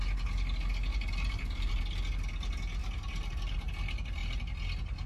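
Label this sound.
truck engine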